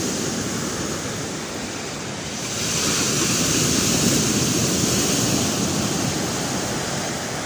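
Sea surf breaking on the beach in a steady wash, swelling louder as a bigger wave breaks around the middle.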